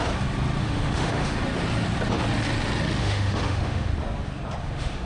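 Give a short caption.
An engine idling close by, a steady low hum.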